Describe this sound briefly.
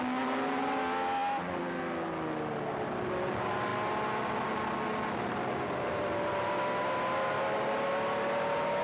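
A Matra V12 Formula One engine heard onboard at racing speed, its high, multi-toned note climbing slowly as the car pulls, with several sudden drops in pitch at gear changes or lifts, over steady wind and road noise.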